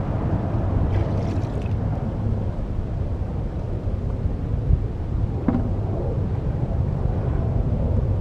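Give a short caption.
Water poured from a bucket into a portable recirculating wet classifier, running down into its pump reservoir, over a steady low rumble.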